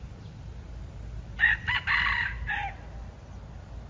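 Red junglefowl rooster crowing once, starting about one and a half seconds in. The crow is short and broken into a few phrases, lasting just over a second.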